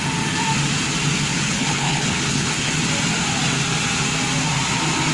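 Steam locomotive No. 251 moving slowly along the platform, giving a steady, even noise over a low hum with no distinct chuffs.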